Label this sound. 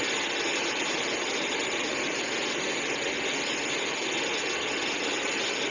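noise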